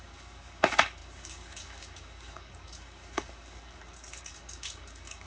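Handling sounds from a small satin evening bag being turned over and opened: two sharp clicks in quick succession about half a second in, a smaller click a little past halfway, and faint rustling.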